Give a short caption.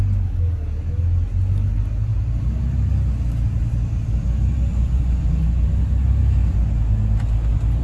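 Bus engine and drivetrain rumbling, heard inside the passenger deck while the bus is under way.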